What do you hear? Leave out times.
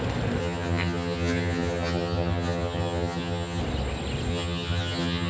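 Steady outdoor background noise with a low rumble, a faint steady hum and a few light clicks.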